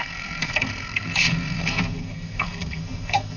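Water splashing and slapping against the hulls of a Mini40 RC trimaran under sail, picked up by a camera mounted on the boat, over a steady low hum. The splashes come irregularly, with a stronger one about a second in.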